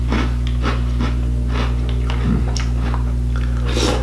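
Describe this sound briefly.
Someone eating a bowl of cereal close to the microphone: irregular crunching and chewing, with a few sharper clicks now and then, over a steady low hum.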